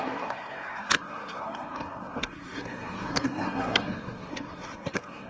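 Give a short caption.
Click-type torque wrench tightening a car's wheel lug nuts to 140 Nm: short, sharp metallic clicks now and then as the wrench ratchets and releases at its set torque, over a faint background hiss that rises and falls.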